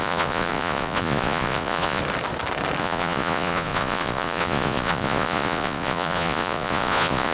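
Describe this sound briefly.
Fireworks crackling and popping in a dense, irregular stream of rapid small cracks, with a few louder bangs among them.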